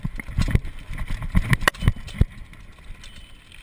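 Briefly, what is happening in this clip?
Mountain bike riding fast down a rough dirt trail.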